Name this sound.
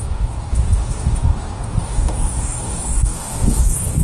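insects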